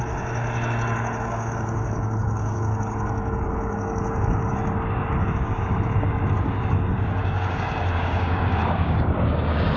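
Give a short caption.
WDP4B diesel-electric locomotive's EMD two-stroke engine running with a low, steady drone as it hauls an express train toward the listener, growing louder.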